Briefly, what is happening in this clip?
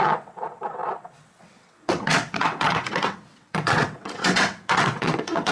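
Cosmetics and clear acrylic organizer pieces on a vanity table clinking and clacking as they are picked up, wiped and set down: glass perfume bottles, lipstick tubes and plastic drawers.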